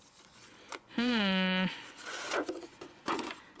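A woman's brief wordless vocal sound, one held note of under a second, about a second in, with a few soft taps and rubs of cardstock being handled and laid down on a cutting mat; a spoken word begins at the very end.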